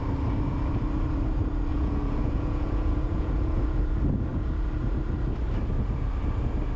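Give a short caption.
Motorcycle engine running under way, heard from the bike itself over a steady rush of wind and road noise.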